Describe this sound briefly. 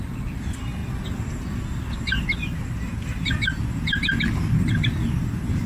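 Short, high bird chirps.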